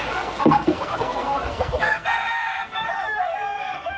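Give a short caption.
Hens clucking and calling in repeated, bending calls, around a hen that is about to lay an egg.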